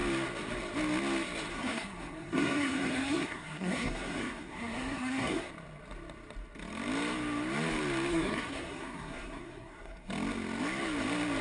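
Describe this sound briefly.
Kawasaki KFX 450R quad's single-cylinder four-stroke engine running on the trail.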